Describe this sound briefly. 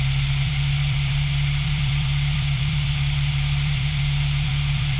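Single-engine light airplane's piston engine and propeller running steadily in flight: a constant loud drone with an even hiss of rushing air over it.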